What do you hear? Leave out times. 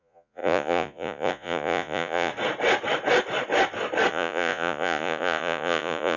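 Hand saw cutting through a green bamboo pole with rapid back-and-forth strokes.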